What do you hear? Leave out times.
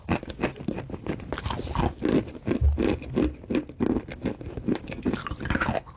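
Close-miked chewing of crunchy edible chalk and clay coated in creamy paste: a steady rhythm of crunching and crackling right at the microphone.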